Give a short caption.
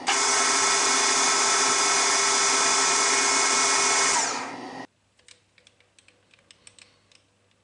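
Metal lathe running under power while screw-cutting a thread on a small metal shaft, a loud steady machine sound with several steady whining tones.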